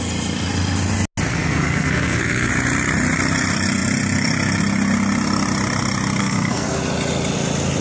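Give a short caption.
Road traffic passing: the engines of an auto-rickshaw, a car, a motorcycle and a box truck go by in a steady mix.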